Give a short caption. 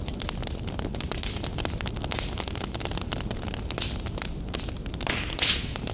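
Wood fire crackling: irregular sharp pops and snaps over a soft steady hiss.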